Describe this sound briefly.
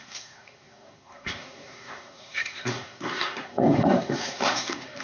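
Objects handled on a wooden tabletop: a few short knocks.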